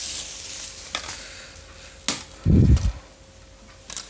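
A camera tripod being handled as it comes out of its plastic wrapping: a rustle of plastic at the start, a few sharp clicks of its parts, and one dull low thump nearly three seconds in, the loudest sound.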